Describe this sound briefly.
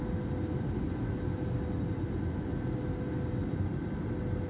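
Airliner cabin noise in flight: the jet engines' steady rushing drone with a whine on top.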